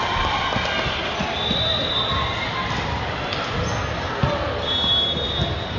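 Echoing sports-hall din: voices of players and spectators mixed with balls thudding on the hard floor, a sharp smack about four and a half seconds in, and a couple of brief high squeaks.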